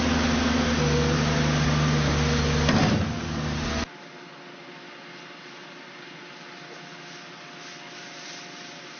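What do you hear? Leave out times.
New Holland skid steer loader's diesel engine running steadily.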